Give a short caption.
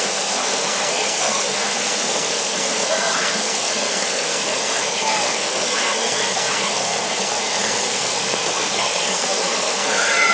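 Splash-pad water showers and spray fountains running steadily, a continuous hiss of falling water on the pad. Children's voices and shouts come through faintly over it.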